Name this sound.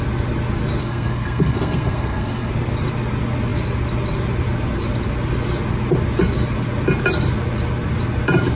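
tongs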